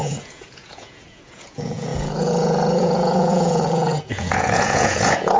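Pit bull-type dog growling while guarding a chew stick: a short growl at the start, then after a quieter pause a long continuous growl from about one and a half seconds in, broken once briefly about two-thirds of the way through.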